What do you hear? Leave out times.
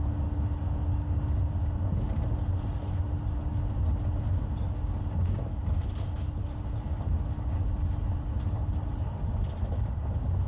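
Osaka Metro New Tram rubber-tyred automated train running on its guideway, heard from inside the front car.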